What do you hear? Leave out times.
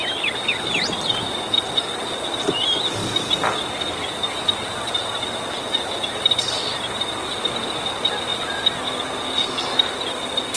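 Outdoor ambience: a steady high-pitched insect drone with scattered short chirping bird calls.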